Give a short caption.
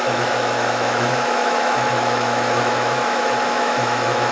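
Scotle IR360 rework station running a reflow preheat: a steady whoosh of its hot-air blowers and fans, with a faint steady whine.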